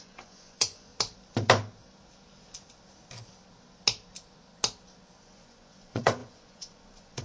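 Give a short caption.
Bump key in a 5-pin cylinder lock being struck: sharp metallic taps at irregular intervals, about fifteen in all, a few louder than the rest, as the pins are knocked toward the shear line without the lock opening.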